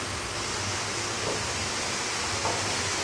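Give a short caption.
Steady rush of running water, an even noise with no rhythm.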